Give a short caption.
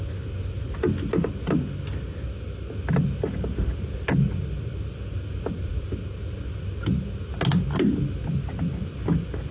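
Irregular knocks and clicks of hand-tool work and parts being handled.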